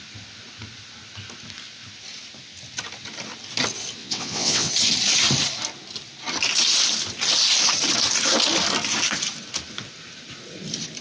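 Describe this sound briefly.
Irregular rustling and scuffing with short crackles.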